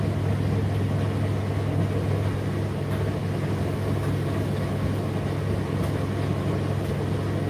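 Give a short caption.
Indesit IDC8T3 condenser tumble dryer running mid-cycle: a steady low hum from the motor and turning drum.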